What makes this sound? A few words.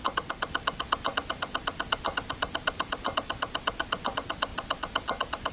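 watch movement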